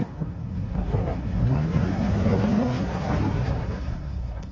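Jeep Cherokee Trailhawk's engine revving as it climbs a rocky ledge trail: the pitch rises for about a second and a half, then eases off. Scattered knocks and clicks come from the tyres going over rock.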